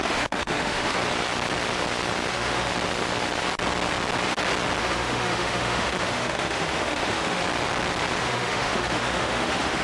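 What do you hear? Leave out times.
Steady loud hiss of static with a faint low hum.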